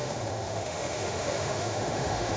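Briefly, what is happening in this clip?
Kyosho Blizzard SR RC snow vehicle driving, heard up close: its electric motor whines, rising and falling in pitch with the throttle, over the steady rumble of the drive and tracks.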